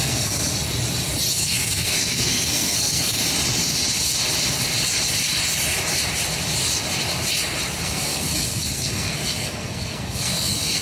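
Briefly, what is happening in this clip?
A large truck fire burning with a steady rushing noise, over the low rumble of fire engines running nearby.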